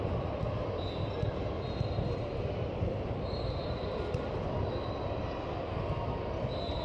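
Steady, echoing din of a large multi-court gym during volleyball play, with crowd chatter and play on many courts blended together. Short high-pitched squeaks or whistles come through several times, and a few sharp slaps of hands on the ball.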